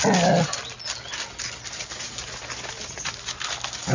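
A dog gives one short growl during rough play, about a quarter second in, then faint scuffing and clicking of paws on gravel.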